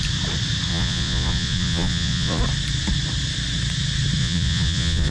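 Forest insects making a steady, high-pitched buzz under a low rumble, with a few scattered clicks and knocks, the loudest a little past four and a half seconds in.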